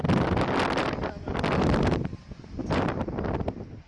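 Loud wind buffeting a handheld phone's microphone, in rushing surges with rustling handling noise as the phone is moved about; it eases off near the end.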